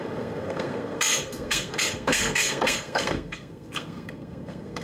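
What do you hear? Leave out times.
Gusty thunderstorm wind rushing over the microphone.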